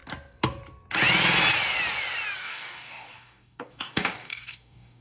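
Cordless DeWalt impact wrench spinning an already-loosened lug nut off a car wheel, its motor running hard for about a second and then winding down with a falling whine as the trigger is released. A couple of sharp metallic clicks follow near the end.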